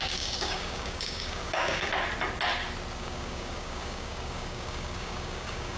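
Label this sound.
socket wrench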